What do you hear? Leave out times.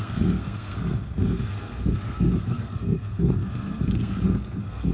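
Gusty storm wind buffeting the microphone: a loud, rapidly fluttering low rumble, with a faint hiss of rain over it.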